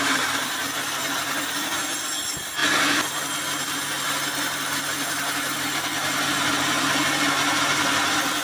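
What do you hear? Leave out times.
Band sawmill blade cutting lengthwise through a hard acacia log: a continuous hissing, rasping cut over a steady hum.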